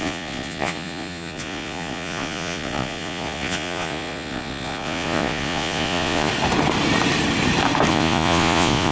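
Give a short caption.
Subaru Outback driving slowly over slickrock and a gravel track, its tyres crunching and popping small stones over the low sound of the running engine.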